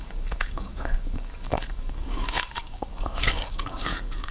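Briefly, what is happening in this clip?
Crunching and chewing of frozen basil-seed ice, bitten off in many crisp cracks.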